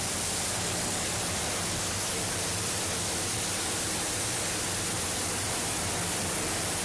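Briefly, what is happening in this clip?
Loud, steady industrial noise of a steel fabrication shop.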